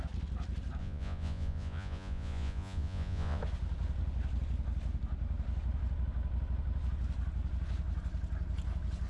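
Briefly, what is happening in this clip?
ATV engine running, heard close up with rattling and clatter.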